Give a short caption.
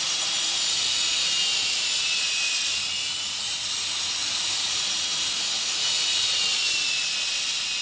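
Electric drill motor on a homemade scrap-steel mortising machine running steadily under load as its bit cuts a slot into a clamped block of wood, a loud high whine that dips in pitch now and then as the bit bites.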